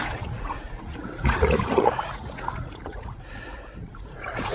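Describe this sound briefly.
Kayak paddle strokes in choppy sea water.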